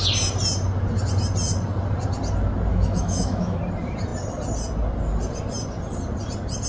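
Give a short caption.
Birds chirping and calling in quick high trills and twitters, over a steady low background hum.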